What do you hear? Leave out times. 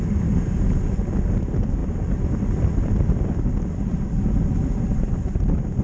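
Steady wind rush and road rumble on a bicycle-mounted action camera's microphone while racing at speed in a criterium pack.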